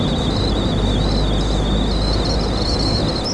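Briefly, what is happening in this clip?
Steady running noise of a MAN TGX semi-truck under way: engine drone and road rumble, with a thin high whine held throughout.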